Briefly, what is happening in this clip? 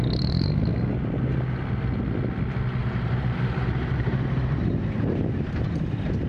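Six-wheel dump truck's diesel engine running as the truck drives and manoeuvres, its pitch shifting as it drives.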